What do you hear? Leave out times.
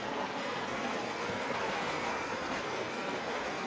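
Zillertalbahn diesel railcar running along the narrow-gauge track, heard from on board: a steady, unbroken rush of wheel and rail noise.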